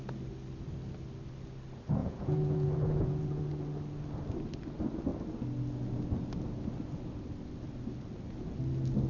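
Steady rain falling in a thunderstorm, with a loud rumble of thunder about one and a half seconds in, under low sustained background chords that shift every few seconds.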